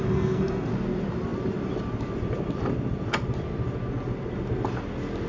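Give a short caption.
A motor engine running steadily in the background, with a few sharp metal clicks from hands working the cable and brake arm on the scooter's front hub.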